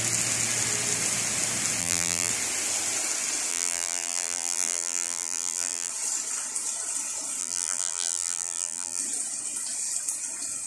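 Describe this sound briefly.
Heavy rain falling on trees and a flooded street, a dense steady hiss that gradually eases.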